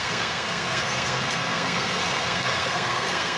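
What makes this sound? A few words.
traffic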